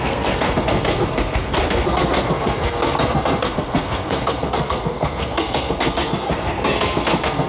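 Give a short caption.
Passing train's coaches, steel wheels clicking rapidly over the rail joints over a steady rumble.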